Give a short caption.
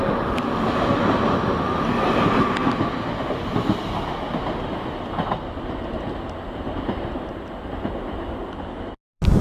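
Tobu 30000 series electric train pulling away from a platform, its traction motors' inverter whine rising in pitch in several tones as it speeds up, over growing rumble and wheel noise.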